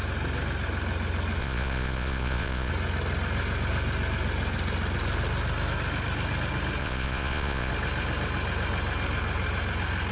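Massey Ferguson 135 tractor engine running steadily at low revs as the tractor is driven slowly up the ramps onto a trailer, with a deep, even low rumble.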